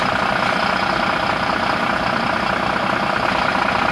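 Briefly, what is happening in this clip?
Diesel engine of a MAN HLF 10 fire engine running with a steady drone as it pulls away.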